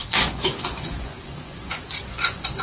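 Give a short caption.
Scattered light clicks and knocks from handling a plastic lime-juice squeeze bottle over a blender jar of ice.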